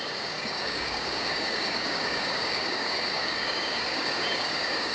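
Night marsh ambience: insects chirping in a fast, even pulse of about six a second over a steady high drone, with a light hiss beneath.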